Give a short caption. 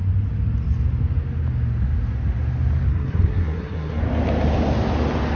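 A motor vehicle's engine running, out of sight, as a steady low hum.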